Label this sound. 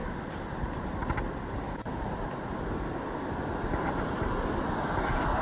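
waterfall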